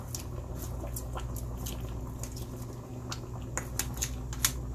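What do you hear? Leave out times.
A spoon stirring and turning a pan of seafood boil (crab legs, crawfish, clams, corn and potatoes in sauce), with scattered clicks and knocks of shells and spoon against the pan over a steady low hum.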